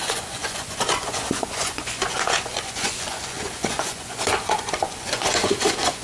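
Cardstock paper model being handled and pressed together by hand: faint rustling and light crinkling with scattered small taps, the clearest about four seconds in.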